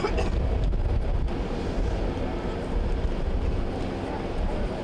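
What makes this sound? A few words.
wind noise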